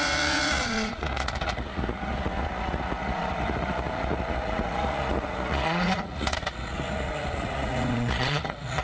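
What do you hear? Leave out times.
Mercedes-AMG GLC43's twin-turbo V6 heard at the tailpipes of its Fi valvetronic cat-back exhaust with catless downpipes while driving. The engine note climbs steadily under acceleration and drops at each upshift.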